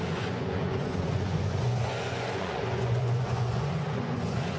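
Monster truck engine revving loudly, its pitch rising and falling as the truck accelerates across the dirt and pulls a wheelie.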